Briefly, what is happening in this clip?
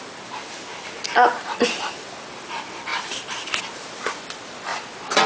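Shih tzu puppy giving short, high yips.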